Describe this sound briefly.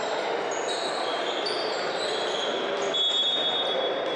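Indoor volleyball play: short high squeaks of shoes on the court floor.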